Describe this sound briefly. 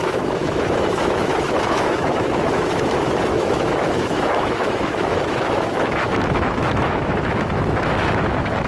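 Steady wind rushing over the microphone of a moving motorbike, with the bike's engine and road noise running underneath.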